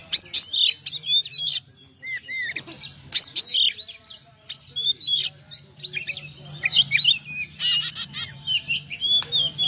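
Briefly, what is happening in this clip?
Oriental magpie-robin singing loud, varied whistled phrases and chirps in quick succession.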